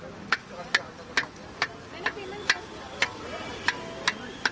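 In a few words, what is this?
spatula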